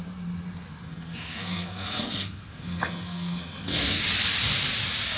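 Automatic car wash machinery running: a low steady hum with a short hiss about one and a half seconds in, then a sudden loud hiss of spray or air about three and a half seconds in that slowly dies away.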